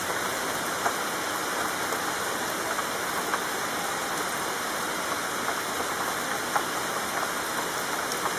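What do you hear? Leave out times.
Steady rainfall: an even hiss of rain with scattered louder individual drop hits.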